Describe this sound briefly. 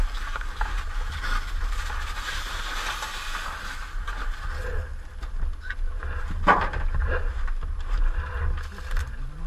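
Fire hose nozzle spraying water in two long hissing bursts.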